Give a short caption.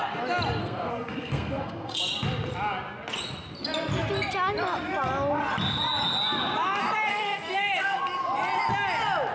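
Indoor basketball game on a hardwood gym floor: the ball bouncing, with many short sneaker squeaks as players run and cut. It echoes in a large hall, with players' voices calling out.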